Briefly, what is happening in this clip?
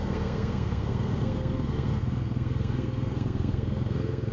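Motorcycle engine running steadily at an even cruising speed, heard from the bike during the ride.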